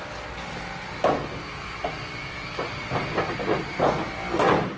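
A light aluminium car hood knocking and clattering against the car's front end as it is lowered into place for a test fit. There is a sharp knock about a second in, then a string of lighter knocks, and a louder clatter near the end.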